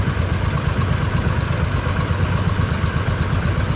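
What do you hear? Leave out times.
Small vintage tractor engine running steadily under load while it pulls a single-furrow plow, with an even, fast beat of firing strokes.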